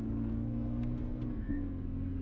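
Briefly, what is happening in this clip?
Car engine heard from inside the cabin, pulling under load at steady revs.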